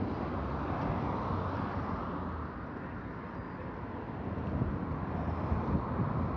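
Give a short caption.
Road traffic running past.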